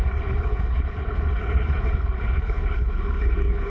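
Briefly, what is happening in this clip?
Motorcycle engine running steadily while riding along at road speed, with wind rumbling on the handlebar-mounted microphone.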